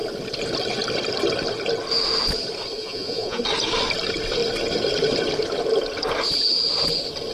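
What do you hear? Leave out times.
Scuba regulator breathing underwater.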